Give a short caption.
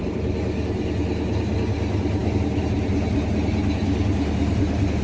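1970 Pontiac GTO's 400 cubic-inch (6.6-litre) V8 idling steadily.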